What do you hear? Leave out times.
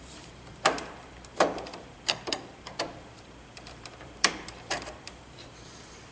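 Screwdriver working the terminal screw of a single-pole 20 amp Square D circuit breaker, tightening the black wire under it: about a dozen irregular, sharp metallic clicks and taps.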